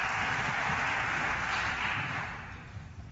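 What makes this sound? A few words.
applause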